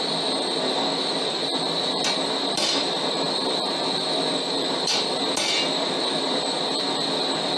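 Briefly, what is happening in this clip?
Hammer blows on a glowing length of ribbed steel rebar on an anvil, struck in pairs: a lighter tap.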